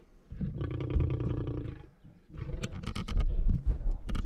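Lion growling from cover in two long, rough growls. The first comes about half a second in and lasts over a second; the second, louder one starts past the middle and runs on. These are the warning growls of a lion standing its ground.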